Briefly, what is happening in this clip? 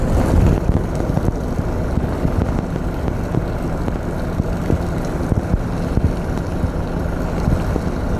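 Flying Cat 4 high-speed catamaran under way.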